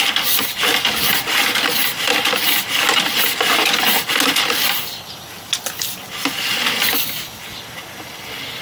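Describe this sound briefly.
Sewer inspection camera's push cable being fed into a cast iron drain line.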